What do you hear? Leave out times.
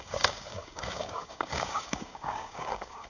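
A Dobermann dragging and biting a long dead branch through brush: irregular cracks, knocks and rustling of dry twigs.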